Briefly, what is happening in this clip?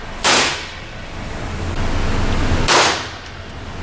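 .22 rimfire handgun shots on an indoor range: nine single, deliberately paced cracks, each with a short ringing echo. The first few come from a Smith & Wesson K-22 revolver, the rest from a Colt Woodsman .22 semi-automatic pistol.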